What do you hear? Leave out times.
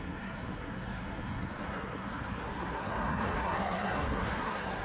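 Road traffic.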